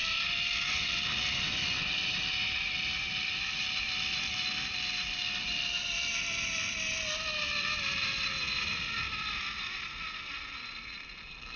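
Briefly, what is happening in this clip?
Zip line trolley pulleys running along a steel cable.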